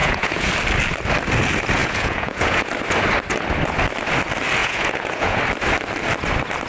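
Many fireworks and firecrackers going off at once: a dense, unbroken crackle of overlapping bangs.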